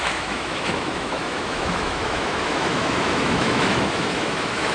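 Sea washing against the rocks at the water's edge: a steady rushing wash of water that swells a little around the middle.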